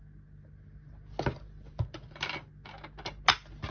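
Plastic DVD case and disc being handled: a run of sharp plastic clicks and clacks, starting about one and a half seconds in, as the disc is put back on the case's hub and the case is closed. The loudest snap comes about three and a half seconds in.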